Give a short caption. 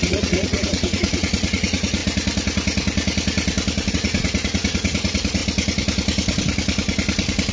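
Old Petter stationary diesel engine running steadily at an even speed.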